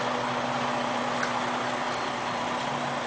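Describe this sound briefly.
2013 John Deere 9560RT track tractor's 560-horsepower diesel engine idling steadily, a constant low hum under an even hiss.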